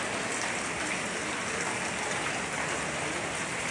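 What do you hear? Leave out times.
Heavy rain falling steadily on corrugated roofs, an even hiss of rain with scattered drop ticks.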